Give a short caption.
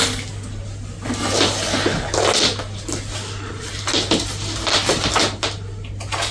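Metal curtain grommets clicking and sliding on a steel curtain rod, with curtain fabric rustling as it is handled. Irregular small clicks and rustles, with a few louder knocks, over a steady low hum.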